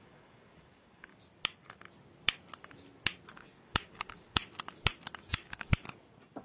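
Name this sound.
clicks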